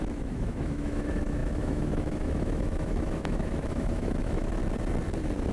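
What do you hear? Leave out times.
KTM 250 Duke's single-cylinder engine running at a steady cruising speed, with wind rumbling on the microphone.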